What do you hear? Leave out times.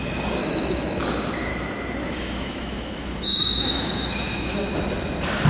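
Trainers squeaking on a sports-hall floor: several high squeals.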